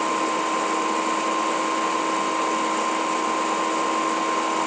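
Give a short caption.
Steady hiss of an open broadcast audio line between commentary calls, with a constant high whine and a lower steady hum running through it.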